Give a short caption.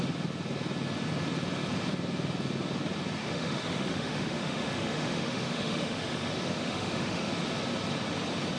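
Helicopter in flight heard from inside the cabin: the steady drone of the rotor and turbine engine, with a thin steady whine above it.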